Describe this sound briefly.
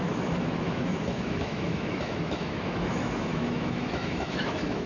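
Abukuma Railway 8100 series electric train running along the platform, its wheels clicking over rail joints above a steady running hum, with some wheel squeal.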